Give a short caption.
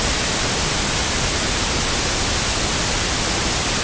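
Steady, even hiss of static with no other sound, strongest in the upper frequencies.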